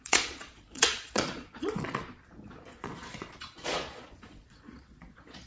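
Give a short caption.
Crisp corn tostada shells snapping and crunching as they are broken and bitten, with chewing in between.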